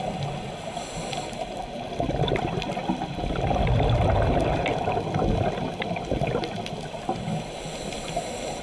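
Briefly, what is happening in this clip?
Scuba diver breathing through a regulator underwater, the steady cycle of open-circuit scuba.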